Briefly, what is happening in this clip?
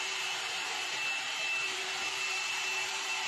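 Hot-air dryer brush running steadily: its fan blowing air, with a thin high whine over the rush, as it dries and smooths hair from the roots down the lengths.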